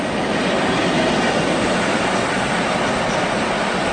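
Class 90 electric locomotive running light engine, with no train behind it: a steady loud rush of wheels on rail and rolling noise as it goes by.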